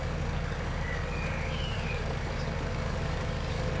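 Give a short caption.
Toy remote-control excavator's motors running with a steady hum, while gravel pebbles pour and rattle into a plastic toy trolley in three spells.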